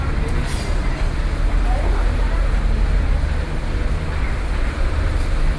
Ruìpíng Rd, Pingxi District, New Taipei City - Through the town's streets